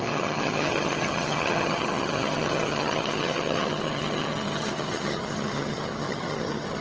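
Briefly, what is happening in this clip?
Hydrogen fuel-cell multirotor drone in flight, its propellers making a steady buzz with several tones.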